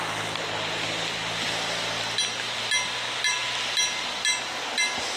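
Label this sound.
crossing bell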